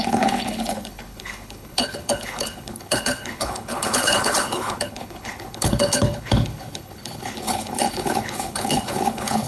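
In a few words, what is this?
whisk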